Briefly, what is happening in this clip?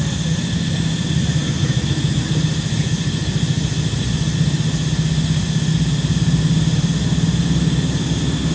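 A steady low mechanical hum, like a motor running, with faint steady high-pitched tones above it and no change in level.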